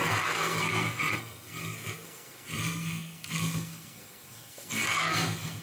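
Irregular rubbing and scraping handling noise in three stretches, at the start, around the middle and near the end, over a steady low hum.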